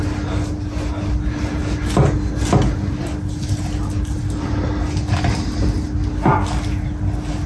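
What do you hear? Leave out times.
A butcher's knife slicing through beef steaks on a wooden chopping board.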